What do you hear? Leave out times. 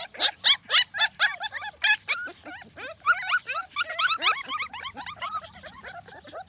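Several puppies yipping and squealing nonstop.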